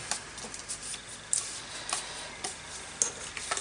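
Paper and cardboard pieces being handled and set down on a hard tabletop: a few light, irregular clicks and taps with faint rustling.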